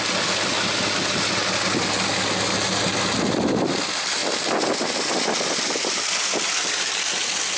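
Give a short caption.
Water gushing from a pump hose into a galvanized steel stock tank, with an engine running steadily underneath.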